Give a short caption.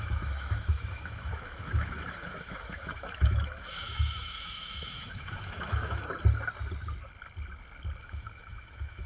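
Scuba regulator breathing heard underwater: a few short hissing inhalations, with long low bubbling rumbles of exhaled air between them.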